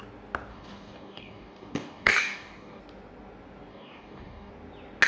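Plastic modelling-dough tubs and their snap-on lids being handled and set down on a hard table: four sharp plastic clicks and knocks, the loudest about two and a quarter and five seconds in.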